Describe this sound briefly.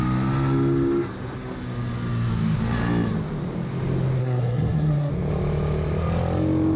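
Pit bike engine revving hard around a lap, its pitch climbing again and again through the gears and falling back when the throttle closes for the corners.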